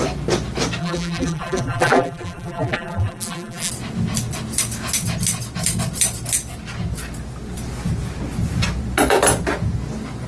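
Yorkshire terrier panting on the grooming table, with a quick run of small snips from grooming scissors trimming its tail hair around the middle. A low bass thump from a neighbouring building runs underneath.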